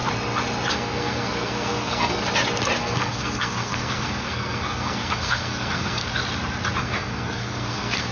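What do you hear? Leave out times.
A whippet and a vizsla puppy at rough play, tugging and chasing: faint, short dog noises scattered throughout, over a steady low hum.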